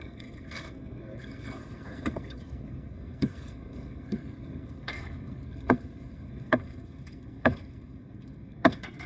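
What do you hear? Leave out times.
Sledgehammer blows knocking the broken mould and slag off a freshly poured thermite rail weld.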